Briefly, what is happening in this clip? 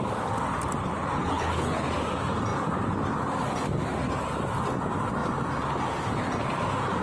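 Steady traffic noise from cars passing on a highway, heard from a bicycle riding along the shoulder, with wind rushing over the microphone.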